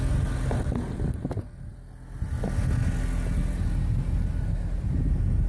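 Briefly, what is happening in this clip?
2007 Honda Civic's four-cylinder i-VTEC engine idling steadily just after starting.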